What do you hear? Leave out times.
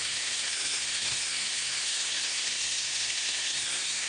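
Steady hiss of water spraying under garden-hose pressure from a leaking nut/valve on the side of a General Pump EZ3035 pressure-washer pump, with the engine off, the jet splashing onto the frame below. The owner doesn't know why water escapes there and doubts it is normal.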